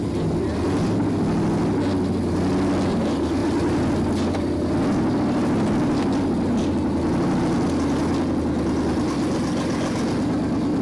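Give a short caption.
Monster truck's big engine running loud under load as the truck climbs onto and crushes a car.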